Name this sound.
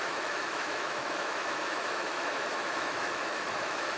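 water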